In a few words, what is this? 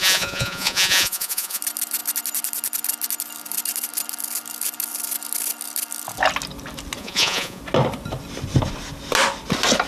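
kitchen knife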